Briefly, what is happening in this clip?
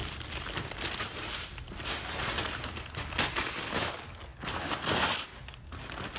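Shiny gift-wrapping paper being torn and crumpled off a large flat package.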